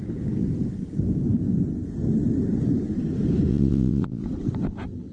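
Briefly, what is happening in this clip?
Sea waves breaking and washing over a shingle beach, mixed with wind buffeting the microphone.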